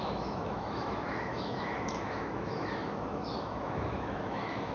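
A spoon stirring and mashing thick boiled taro leaves in an aluminium pot, with one faint clink about two seconds in, over a steady background hiss. Faint short high calls sound now and then in the background.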